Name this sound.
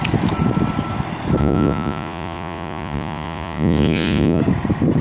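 bus backup alarm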